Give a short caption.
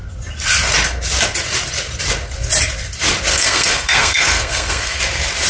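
Irregular metallic clinks and rattles as the putty mixer's steel paddle rod and small fittings are handled and fitted by hand, with some plastic packaging crinkling.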